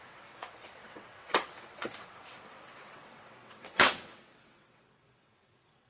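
A few light knocks and clicks, then a sharp bang about four seconds in, fitting the trailer's entry door being shut. After the bang the steady outside background noise drops away to a quiet interior.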